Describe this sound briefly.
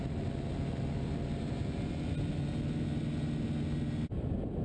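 Mosquito powered hang-glider harness: its small two-stroke engine and propeller running steadily at cruise.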